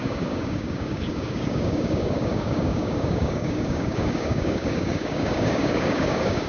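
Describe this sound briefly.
Ocean surf breaking on a sandy beach.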